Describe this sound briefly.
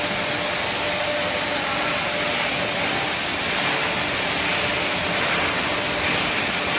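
Automatic bottle handle ring applicator and its conveyor line running: a loud, steady machine whir and hiss.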